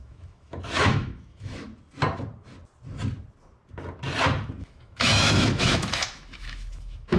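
A pencil scratching five short strokes on plywood along a speed square. Then a cordless drill runs for about two seconds into the quarter-inch plywood side panel, with a short second burst near the end.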